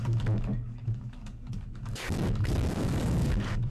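Computer keyboard being typed on: a fast run of key clicks over a low steady hum.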